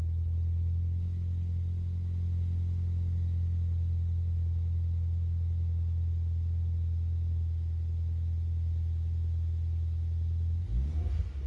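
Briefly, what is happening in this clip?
2018 Ford Fiesta ST's turbocharged engine idling through a MAP cat-back exhaust, a steady deep drone at a raised cold fast idle of about 1200 rpm because the engine is not yet warm.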